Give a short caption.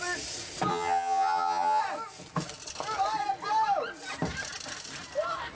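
Performers' voices without clear words.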